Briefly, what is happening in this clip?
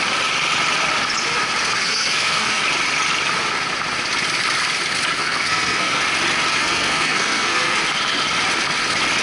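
Go-kart powered by twin Honda GX200 single-cylinder four-stroke engines running steadily at high revs.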